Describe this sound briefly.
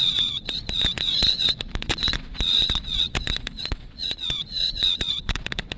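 Pyrotechnic charges popping and crackling in quick, irregular succession, simulating bomb and gunfire hits during a mock air raid by model warplanes. A repeated high wavering chirp sounds over the bangs.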